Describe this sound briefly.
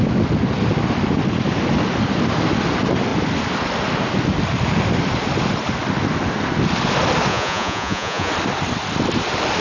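Small waves washing onto a pebble beach.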